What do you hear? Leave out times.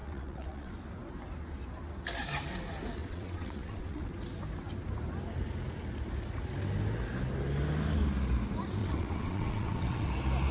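City street ambience: road traffic running under indistinct voices of passersby.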